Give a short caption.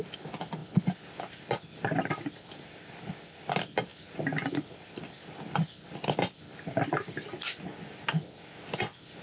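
Light, scattered clicks, taps and clinks of a plastic baster and glassware being handled at a one-gallon glass jug of wine must, with a few small liquid sounds between them.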